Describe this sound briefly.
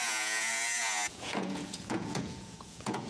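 Milwaukee cordless angle grinder cutting through a rusted sheet-steel car floor pan, its motor whine dipping and rising in pitch as the disc bites into the metal.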